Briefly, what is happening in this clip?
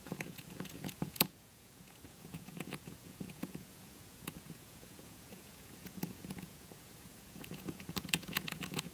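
Dwarf hamster gnawing a shelled peanut: small sharp crunches and clicks in irregular clusters, with a quieter pause between.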